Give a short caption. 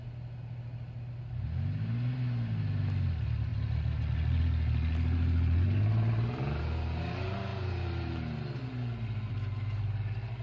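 Engine of a 1998 Ford Ranger 4x4 pickup revving up and down as the truck is driven through deep snow. The engine note rises and falls several times over a steady running sound.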